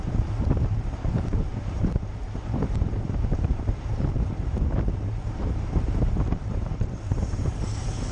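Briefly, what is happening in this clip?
Wind buffeting the microphone of an action camera mounted on a moving road bike, a loud, steady rumble with constant flutter.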